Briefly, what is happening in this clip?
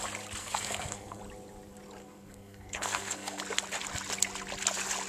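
Honking calls like geese, coming in repeated raspy bursts over a steady low hum.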